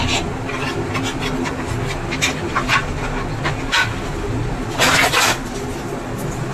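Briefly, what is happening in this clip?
Handling noise from the parts of an opened induction cooktop: scattered sharp clicks and knocks of plastic and metal being moved.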